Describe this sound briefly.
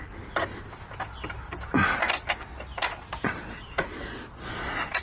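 Ratchet socket wrench clicking in short, irregular runs on the 36 mm rear axle nut, with a few sharper knocks of metal on metal as the nut is worked loose.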